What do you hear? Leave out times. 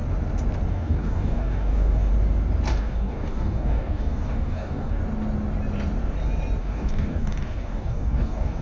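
A road vehicle on the move: the steady low rumble of engine and road noise, with a few short knocks and clicks.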